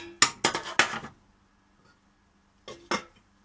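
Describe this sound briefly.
Cookware clattering.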